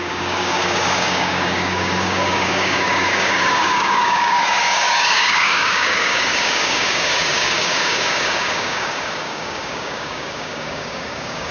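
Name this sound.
bus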